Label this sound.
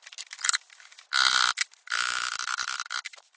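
file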